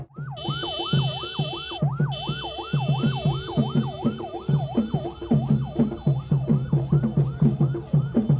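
Police vehicle siren wailing in a fast yelp, its pitch sweeping up and down about three times a second, over a steady drumbeat.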